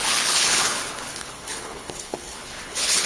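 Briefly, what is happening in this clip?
Footsteps on a thin layer of snow over dry fallen leaves.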